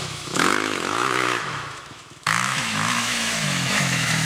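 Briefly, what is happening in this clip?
Enduro dirt bike engines revving up and down hard as riders pass one after another on a muddy trail. Engine pitch rises and falls with throttle and gear changes, and the sound changes abruptly a few times where separate passes are cut together.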